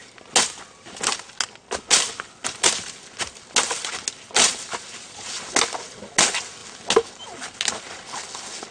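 A run of sharp cracking strikes, a dozen or so at uneven intervals of about half a second to a second, from something swung by hand.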